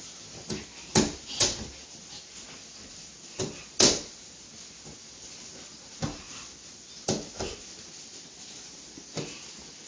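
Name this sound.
hand on glass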